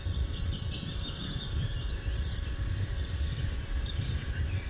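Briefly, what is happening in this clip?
Birds chirping and singing over a steady low rumble and a thin, steady high whine.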